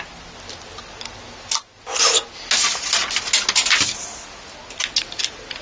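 Rapid, irregular sharp clicks and short scrapes very close to the microphone, thickest from about one and a half to three and a half seconds in, with a few more just before the end.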